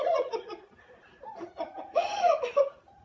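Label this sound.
laughter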